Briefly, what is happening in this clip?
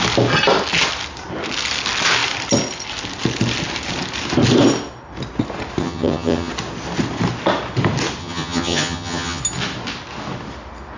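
Continuous handling noise from turbo hardware being test-fitted: rustling and scraping with frequent small knocks and clinks of metal parts, such as wastegates and V-band clamps, set against the manifold.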